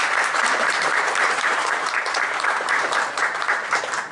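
Audience applauding, a dense run of clapping that dies away near the end.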